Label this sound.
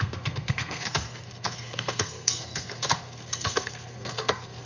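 clinking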